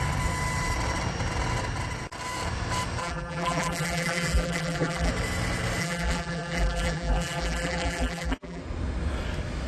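Longer Ray5 10W diode laser engraver partway through an engraving job: a steady whir from the motors moving the laser head, with a thin steady whine over a low hum. The sound drops out briefly twice.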